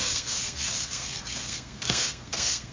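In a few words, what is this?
paintbrush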